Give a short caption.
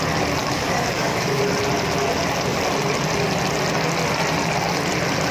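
Laing (taro leaves and pork in coconut milk) sizzling in the pan, a steady hiss.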